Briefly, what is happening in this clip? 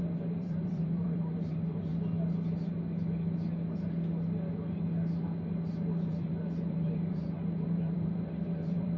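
Steady drone inside an airliner cabin parked at the gate, with one strong, constant low hum under a wash of air noise, and passengers' voices murmuring indistinctly.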